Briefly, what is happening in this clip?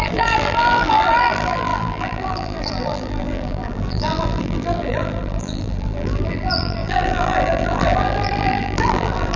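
A basketball bouncing on a hardwood gym floor in short, scattered thuds, with voices of players and onlookers calling out over it.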